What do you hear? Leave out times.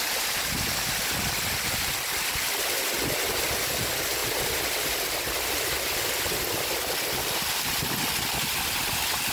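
Waterfall rushing steadily, falling water spraying down a rock face.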